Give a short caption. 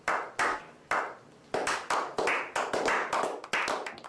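A small group of people clapping.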